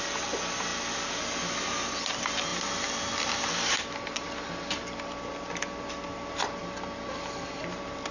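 Scattered small clicks and taps of hands handling wires, a screw and plastic panel parts inside an inverter generator's open control-panel compartment, three of them sharper than the rest, over a steady background hum.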